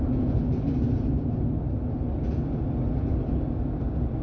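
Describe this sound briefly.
City bus running at speed on the road, heard from inside at the front: a steady drone of engine and tyre rumble with a low hum.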